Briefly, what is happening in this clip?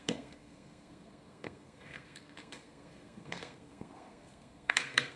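Plastic Lego pieces clicking and tapping as they are handled and pressed onto a Lego baseplate. The clicks come in short clusters.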